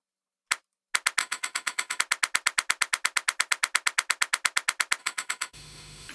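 Kitchen knife chopping leek on a wooden chopping board: rapid, very even knife strikes, about nine a second. They stop for about a second with a single strike in the gap, start again, and end a little over a second before the end.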